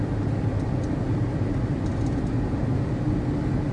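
Steady road noise inside a moving car's cabin at highway speed, with a low steady hum under it.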